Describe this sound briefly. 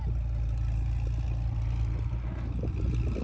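McLaren supercar's twin-turbo V8 running low and steady as the car rolls slowly away.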